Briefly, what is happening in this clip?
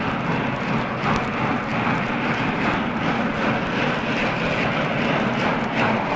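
Steam-hauled train running, heard as a steady, even noise of moving train without any whistle, played from an old vinyl LP recording that dulls the highest sounds.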